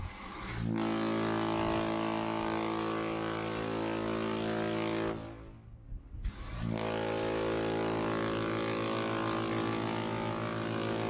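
Queen Mary 2's ship's horn sounding two long, deep blasts of about four and a half seconds each, with a short gap between them.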